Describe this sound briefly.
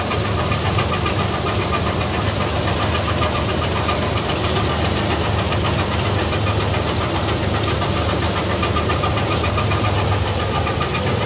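Gill 961 combine harvester running steadily while cutting wheat: the engine's steady rumble together with the whir of the header and threshing machinery, with a steady high whine over it, heard from the driver's platform.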